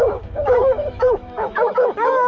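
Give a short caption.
Several hounds on a UTV's dog box baying together in quick, overlapping bawls.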